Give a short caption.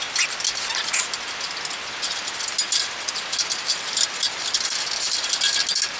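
A string of mini Christmas lights being pulled and threaded through the wire bars of a metal birdcage: small plastic bulbs and wire clicking and rattling against the metal.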